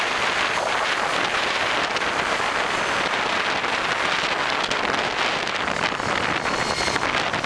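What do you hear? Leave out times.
Continuous wind rush on the microphone from travelling along a road, over the running engines and tyre noise of road traffic.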